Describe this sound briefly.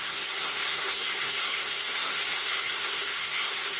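A180 corn mill, its 180 mm grinding stones driven by a 2.2 kW electric motor, running steadily while cracking corn kernels: an even, unbroken rushing grind.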